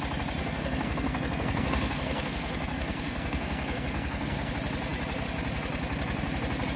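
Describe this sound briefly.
Homemade band sawmill running steadily, its blade ripping lengthwise through the butt of an old teak log.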